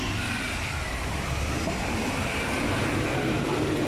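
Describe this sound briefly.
Street traffic noise: vehicle engines, among them three-wheelers, running with a steady low rumble.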